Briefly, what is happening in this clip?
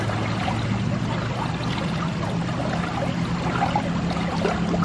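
Fast water rushing steadily through a stone-walled concrete irrigation channel.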